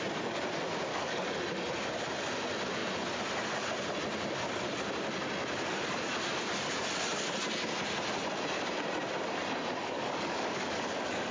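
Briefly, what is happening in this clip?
Freight train cars—tank cars and covered hoppers—rolling past at close range: a steady, loud rumble and clatter of steel wheels on rail, with a couple of brief high squeaks.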